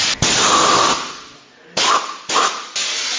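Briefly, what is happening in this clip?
Compressed-air blow gun blasting air in bursts to blow leftover sandblasting grit off motorcycle wheel rims.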